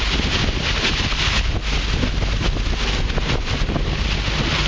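Wind buffeting the microphone: a steady, heavy rumble that rises and falls from moment to moment, with a faint hiss of wind and water above it.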